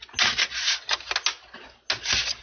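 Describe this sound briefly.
A plastic pry tool working around the edge of a laptop's plastic bottom cover, the cover's clips clicking and snapping as they come loose, with scraping between them.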